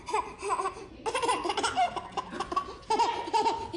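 A baby laughing hard: runs of rapid, high giggles, each note falling in pitch, broken by two short pauses for breath.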